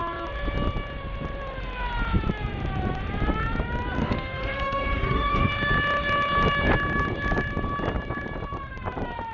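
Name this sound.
siren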